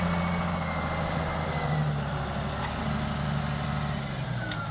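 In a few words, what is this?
tractor engine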